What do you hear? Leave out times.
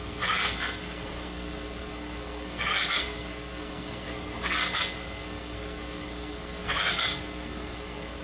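Barn owl giving hissing calls in its nest cavity.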